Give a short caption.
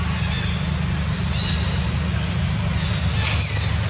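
Outdoor ambience.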